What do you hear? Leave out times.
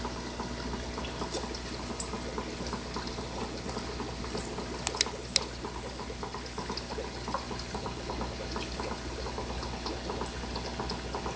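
Fish tank's filter running: water trickling steadily over a low hum.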